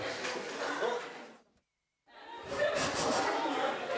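Audience chatter and light laughter in a hall, with no single voice standing out. A little over one and a half seconds in it drops to total silence for under a second, a cut in the recording, and then the chatter resumes.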